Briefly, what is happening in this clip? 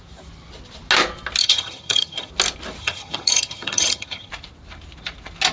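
Hand tools undoing the clutch slave cylinder and bracket bolts on the gearbox: irregular metallic clicks and clinks of a spanner or ratchet.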